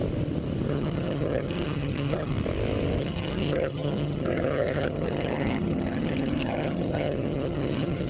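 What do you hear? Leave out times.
Dirt bike engine running hard at race pace, its pitch rising and falling as the rider accelerates, shifts and backs off through the turns, heard up close from a camera mounted on the bike.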